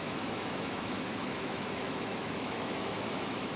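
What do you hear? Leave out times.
Double-roller, two-touch textile polishing machine running: a loud, steady machine noise with a constant hum.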